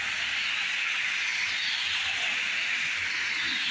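Steady hiss of heavy rain falling.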